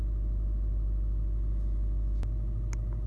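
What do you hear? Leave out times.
Car engine idling steadily just after a cold start, heard from inside the cabin.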